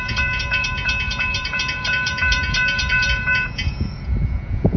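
Railroad crossing bell ringing in quick even strokes as the gate arms lower, then falling silent about three and a half seconds in as the gates reach level. A low rumble runs underneath, with a few thumps near the end.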